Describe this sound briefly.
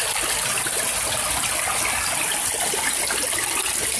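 Steady rush of running water among rocks: a small river flowing out from a rock crevice.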